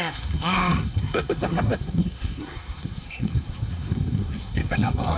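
Men making muffled, hummed 'mmm' sounds with their mouths full while eating potato chips: several short voiced hums and murmurs over a low rumbling noise.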